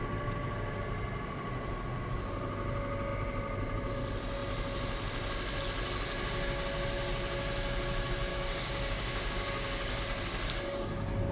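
John Deere tractor running steadily in gear with its PTO driving a Kverneland CL Geospread fertiliser spreader, a constant engine drone with a steady whine over it. A hiss joins in about four seconds in and stops shortly before the end.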